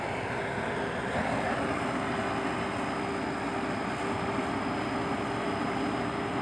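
Komatsu PC120-5 excavator's diesel engine running steadily, with a steady hum held over the engine noise.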